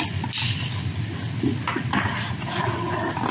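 A few faint, scattered clicks of computer keys or buttons, the clearest about half a second in, made while trying to step back to an earlier presentation slide; otherwise near silence.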